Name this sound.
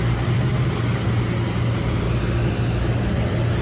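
mechanical hum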